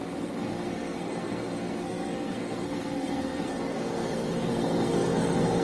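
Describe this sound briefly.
Bosch WVT 1260 front-loading washing machine in its final spin, set to 1200 rpm.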